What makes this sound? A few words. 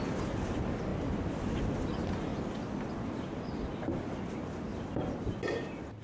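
log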